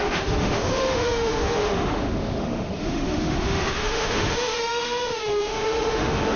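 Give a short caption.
Brushless motors and propellers of an FPV racing quadcopter whining through its onboard camera, with a steady wind rush over them.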